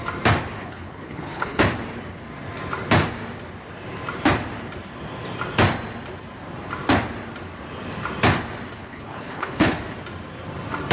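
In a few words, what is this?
forging hammer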